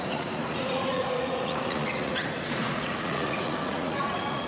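Busy badminton hall ambience: a steady din of play on neighbouring courts, with scattered racket hits on shuttlecocks and short shoe squeaks on the court floor.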